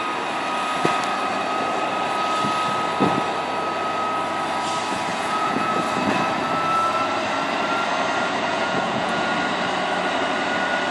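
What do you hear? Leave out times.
GB Railfreight Class 66 diesel-electric locomotive, with its two-stroke V12 engine, running as it hauls a container train through a station.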